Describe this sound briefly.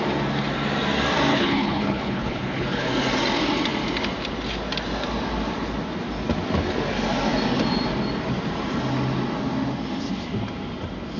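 Road traffic heard from inside a car waiting at a red light: a van and a box truck drive across the junction in front, over a steady low engine hum.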